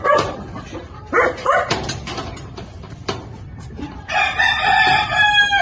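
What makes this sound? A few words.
rooster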